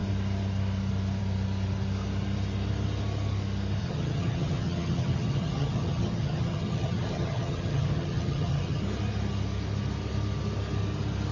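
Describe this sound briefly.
Engine of a small roofed utility vehicle running.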